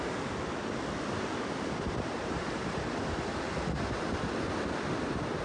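Sea surf breaking on rocks: a steady rushing wash, with wind buffeting the microphone in low gusts, the strongest about three and a half seconds in.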